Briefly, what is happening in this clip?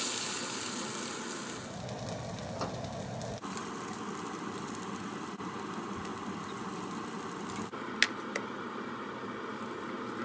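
A few sharp knife chops on a plastic cutting board.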